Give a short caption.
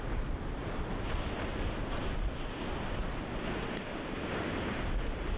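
Ocean surf breaking and washing up the beach in heavy whitewater, with wind buffeting the microphone.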